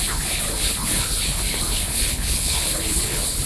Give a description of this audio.
Brush, Clean the floor, Aircraft flying through